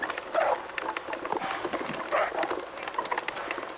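Plastic wheels of a child's push tricycle rolling over concrete paving slabs, making an irregular clatter of small clicks and rattles.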